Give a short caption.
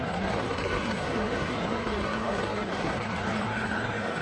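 Electric motor and propeller of a HobbyKing Sky Eye RC plane in flight, heard from on board. It drones steadily.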